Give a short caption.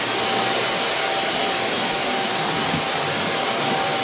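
Vacuum cleaner running steadily: a constant rush of airflow with a steady motor whine above it.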